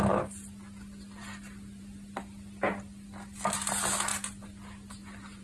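Pages of a hardcover photo book being turned by hand: a short paper rustle at the start and a longer swish of a page flipping over a little past halfway, with a few light taps between. A faint steady hum lies under it.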